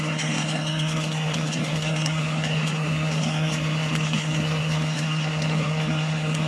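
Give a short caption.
Rico RI6060 wood chipper's 6.5 hp engine running at a steady speed.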